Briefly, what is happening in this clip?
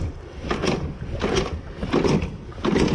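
Yamaha dirt bike being started.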